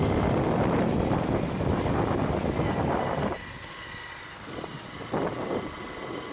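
Wind buffeting the microphone of a phone carried on a moving motorcycle, a loud rushing that drops sharply about three and a half seconds in. A few faint knocks follow.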